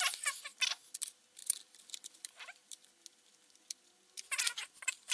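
Scratchy clicks and rustles of fingers handling the open battery bay of a white polycarbonate MacBook, in bursts near the start and again about four and a half seconds in, with a quiet stretch in between.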